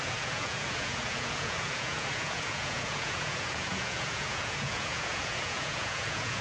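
Steady rain falling on forest leaves, an even, unbroken hiss.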